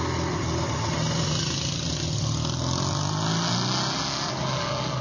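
Two vintage motorcycles accelerating away from a standing start, their engines pulling hard and the low engine note thinning out after about three and a half seconds as they ride off.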